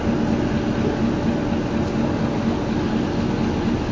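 Steady background hum and hiss with a faint low drone, no distinct events.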